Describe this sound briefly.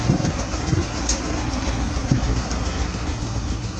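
Ford 700 dump truck's engine idling steadily.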